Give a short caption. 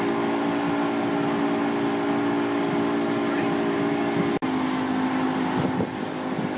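Outboard motor of a boat running at a steady towing speed, a constant drone.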